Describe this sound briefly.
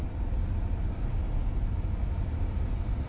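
Steady low rumble heard inside a car's cabin as it drives over a rough, rubble-strewn unpaved street: engine and tyre noise.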